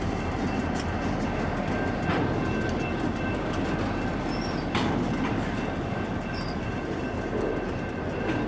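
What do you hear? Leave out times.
A freight train passing.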